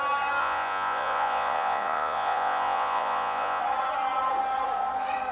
muezzins istanbul - Istanbul, muezzins
choir of the muezzins of istanbul, evening prayer, may 2003. - project: "hasenbrot - a private sound diary"